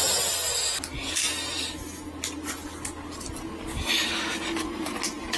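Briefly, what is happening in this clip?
Rustling and scattered light clicks and knocks of small things being handled.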